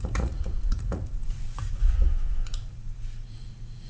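Computer keyboard typing: scattered separate keystrokes and clicks while code is edited. There is a low thump about two seconds in, the loudest sound.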